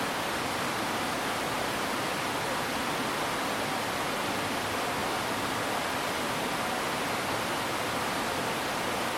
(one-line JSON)
{"title": "得子口溪, Jiaoxi Township, Yilan County - Waterfalls and stream", "date": "2016-12-07 11:27:00", "description": "Waterfalls and stream\nZoom H2n MS+ XY", "latitude": "24.83", "longitude": "121.75", "altitude": "145", "timezone": "GMT+1"}